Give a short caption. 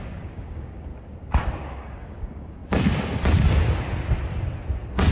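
Fireworks display.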